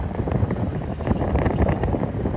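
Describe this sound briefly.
Passing train: a low rumble with rapid, irregular clicking and knocking of wheels on the rails.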